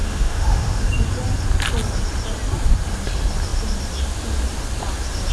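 Outdoor wetland-park ambience: a steady low rumble on the microphone under faint, repeated high bird chirps, with distant voices murmuring in the background.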